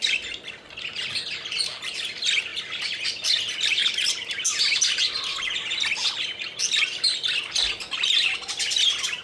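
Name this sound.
budgerigar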